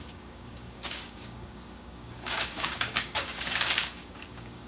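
Brown paper wrapping rustling and crinkling as it is handled: a brief crinkle about a second in, then a longer spell of crackly rustling in the middle.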